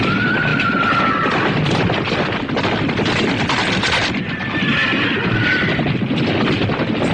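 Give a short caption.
Horses galloping in a group.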